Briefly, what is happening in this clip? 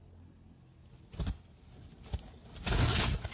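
Truck cab jolting and rattling as the truck runs off the road onto rough ground.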